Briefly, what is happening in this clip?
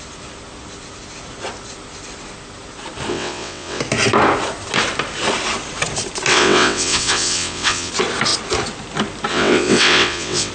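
Clicks and light rubbing as a rotary tool with a felt polishing bob is set into the throat of a 1911 .45 barrel.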